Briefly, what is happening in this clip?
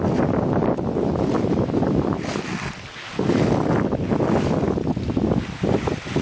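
Wind buffeting the camera microphone.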